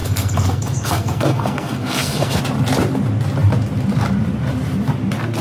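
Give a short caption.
A cardboard shipping box being opened by hand: flaps and paper packing rustle and crackle, with scattered sharp clicks and knocks as the box inside is handled.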